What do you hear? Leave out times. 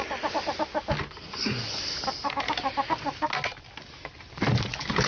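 Chickens clucking in runs of quick, evenly repeated clucks.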